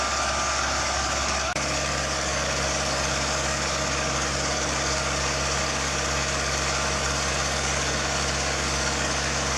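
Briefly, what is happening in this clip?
Heavy diesel engine running.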